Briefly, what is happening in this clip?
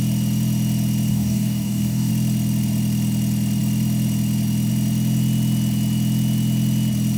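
Turbocharged Ford Focus ST's 2.0 EcoBoost four-cylinder with an MBRP exhaust, idling steadily with the car standing still, heard from inside the cabin.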